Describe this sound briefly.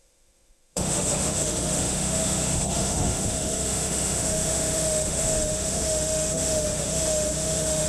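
Small engine of a children's snowmobile running at a steady speed, heard from on board the sled: a loud, even engine drone with a high whine and noise from the track.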